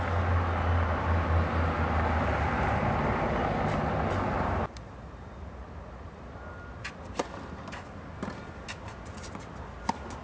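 Tennis racquet striking the ball: a sharp pop from a serve about halfway through, and another from a forehand near the end. Before that, a loud steady low rumble fills the first half and cuts off abruptly.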